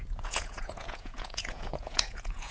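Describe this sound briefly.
Close-miked eating sounds of a woman eating fufu with okra soup, turkey meat and cow skin by hand: chewing and wet mouth smacks with irregular sharp clicks.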